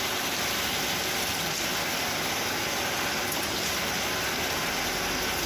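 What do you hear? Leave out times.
Concrete mixer truck unloading into a concrete pump's hopper: heavy diesel engines running steadily under a dense wash of machine and sliding-concrete noise.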